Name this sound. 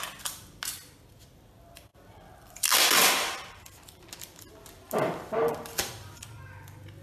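packing tape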